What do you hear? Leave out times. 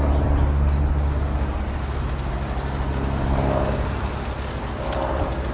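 A steady low engine drone, like a motor vehicle running nearby, slowly fading. A few light clicks come as chicken wings are set on the metal grill grate.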